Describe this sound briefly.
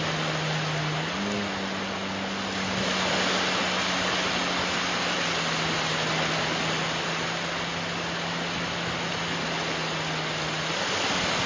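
Distant jet ski engine droning at a steady pitch as it tows a water skier, the pitch stepping up or down slightly a few times. Wind and surf hiss underneath.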